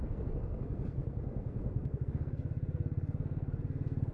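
Motorcycle engine running at a steady cruise while riding, its exhaust beat even and rapid.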